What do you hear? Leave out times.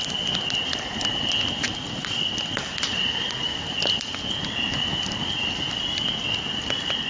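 Campfire crackling, with irregular small pops and a few louder snaps, over crickets chirping steadily.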